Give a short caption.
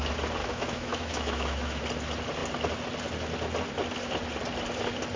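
Rain falling steadily.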